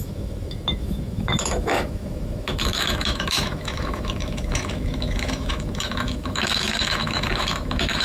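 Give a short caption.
Ice cubes clinking against a tall glass as an iced latte is stirred.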